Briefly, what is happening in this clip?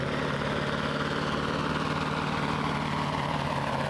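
Semi truck's diesel engine at full throttle, pulling a weight-transfer sled.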